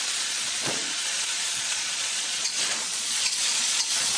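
Beef and vegetables sizzling in a wok on high heat, a steady hiss, with a few clicks of the metal spatula and ladle against the wok in the second half.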